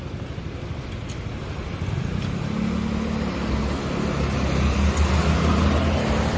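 A motor vehicle's engine running with a low, steady hum, growing louder from about one and a half seconds in.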